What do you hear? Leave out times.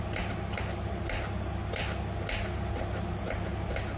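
Onions frying in hot oil in a wok.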